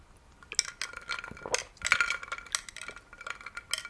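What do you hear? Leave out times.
Irregular light clinks and taps of small hard objects, many leaving a short ringing note.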